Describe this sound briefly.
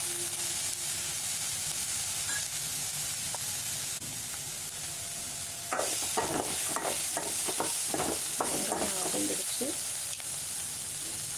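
Onions, peanuts and dried red chillies sizzling steadily in hot oil in a metal pan, with a spatula scraping and stirring through them in two spells.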